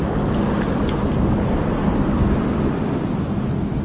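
Surf washing over lava rocks at the shoreline, a steady noisy wash with wind rumbling on the microphone.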